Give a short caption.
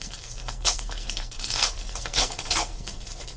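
Silver foil wrapper of a trading-card pack crinkling and tearing as it is opened and the cards are pulled out, in a run of short crackles.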